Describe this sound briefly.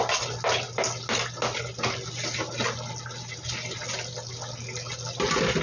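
Chicken drumsticks simmering in a pot, a steady bubbling hiss over a low hum.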